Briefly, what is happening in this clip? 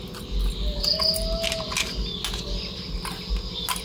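Sharp plastic clicks and rattles as AA batteries are fitted into a toy remote control's battery compartment and its cover is snapped shut. Crickets chirp steadily in the background.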